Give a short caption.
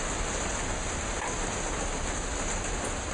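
Steady background hiss.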